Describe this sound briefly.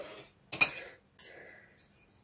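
Metal knife and fork clinking and scraping against ceramic plates, with about six sharp clinks, while a slice of cheesecake is lifted onto a plate.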